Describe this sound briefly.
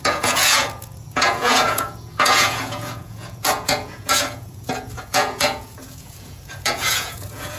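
Metal bench scraper and spatula scraping and clacking on a steel flat-top griddle, tossing and chopping fried rice, over a faint sizzle.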